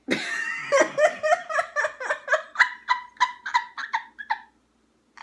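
A woman laughing uncontrollably: a sudden outburst, then a long run of quick ha-ha pulses, about four a second, that breaks off briefly near the end and starts again.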